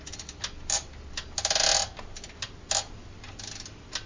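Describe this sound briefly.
Ratchet pawl of a torque wrench clicking in several short, rapid runs as the handle is swung back, with single clicks and taps of the tool between them, while coil-pack bolts are tightened to 8.7 ft-lb. A low steady hum lies underneath.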